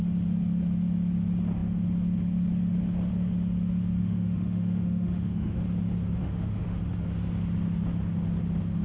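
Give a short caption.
Yamaha MT-07's 689 cc parallel-twin engine running steadily at highway cruising speed, heard from on board the motorcycle, with a steady rush of wind and wet-road spray behind it.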